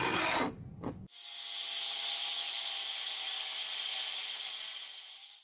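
Hands rubbing and handling a rusty wooden knife handle, a short scraping burst about a second long. It is followed by a steady hiss, with faint steady tones in it, that lasts about four seconds.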